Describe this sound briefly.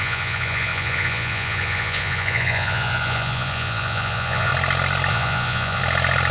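Tractor engine running steadily under load while pulling a disc harrow through a field, growing gradually louder as it comes nearer.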